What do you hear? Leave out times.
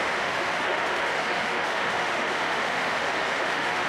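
Aquarium filter running: a steady, even rush of moving water with a faint low hum under it.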